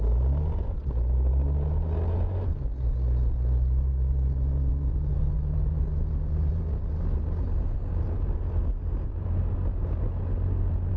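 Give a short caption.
Car engine running with steady road noise, heard from inside the cabin while driving on a wet road.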